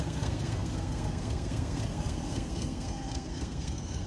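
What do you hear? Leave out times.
Class 50 diesel locomotive 50008 'Thunderer', with its English Electric 16-cylinder engine, pulling slowly out of the station at low power rather than opening up.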